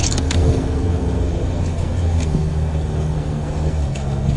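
A steady low motor hum underneath, with a few sharp clicks and scrapes near the start and again near the end as a fillet knife works along a large horse-eye jack's backbone and hard scales.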